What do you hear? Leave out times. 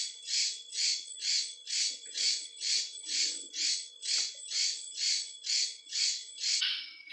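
Night insect chorus.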